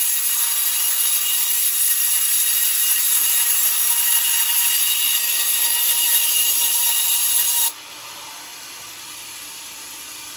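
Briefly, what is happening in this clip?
Band sawmill blade cutting lengthwise through a hard coconut-palm log, a steady hiss of sawing.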